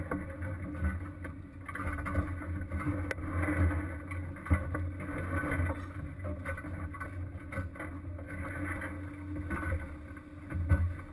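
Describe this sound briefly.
A fishing vessel's engine running with a steady low hum, under a shifting wash of wind and sea noise and a few sharp knocks.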